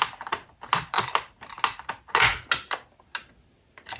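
Plastic clicking and clacking as the side cover of a cheap gasoline chainsaw is worked loose by hand, its plastic tabs holding on. An irregular series of clicks, the loudest about two and a half seconds in.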